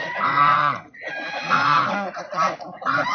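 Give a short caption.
A flock of domestic geese honking, many calls overlapping one another with only brief pauses.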